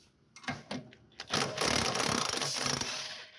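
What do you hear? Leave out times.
DeWalt cordless impact driver with a socket running out the 14 mm bolts that hold the steering knuckle, in two runs.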